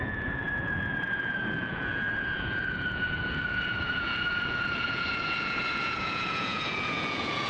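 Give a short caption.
Jet engines of a B-52 Stratofortress on landing: a loud whine that falls slowly and steadily in pitch as the bomber comes in and passes, over a steady rushing jet noise.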